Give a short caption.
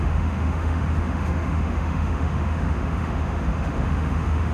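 Steady cabin noise inside an Airbus A320 airliner: an even low rumble from the engines with a hiss over it.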